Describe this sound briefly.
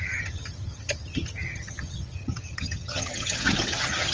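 Liquid poured from an upturned plastic jug into the plastic tank of a knapsack power sprayer while the pesticide spray is being mixed.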